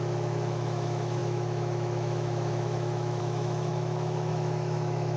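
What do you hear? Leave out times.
CFM Streak Shadow light aircraft's engine running at a steady cruise setting, heard from inside the cockpit, with an even hiss over it and no change in pitch or level.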